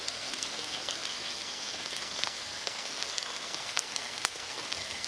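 Steady rain falling, an even hiss with a few scattered sharp ticks of drops.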